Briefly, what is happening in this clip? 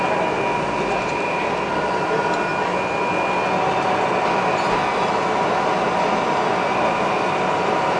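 Metal lathe running steadily with a high whine while a home-made roller presses against a spinning 2 mm sheet-steel disc, spin-forming it over a mandrel.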